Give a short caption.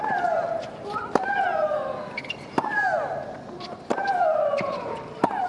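A fast tennis rally.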